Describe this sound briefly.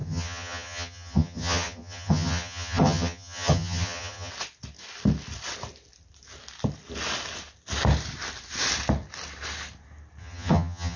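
Stiletto heels stamping and grinding on cheeseburgers laid on a plastic sheet.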